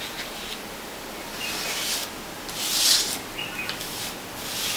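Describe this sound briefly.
Sheet of paper sliding and rubbing across the desk as it is turned by hand, in four or five short rustling strokes.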